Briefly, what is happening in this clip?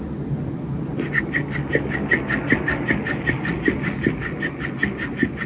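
Potaroma flopping fish cat toy's small battery-powered motor running and flapping the plush fish, a faint, rapid, even ticking buzz that comes in bouts.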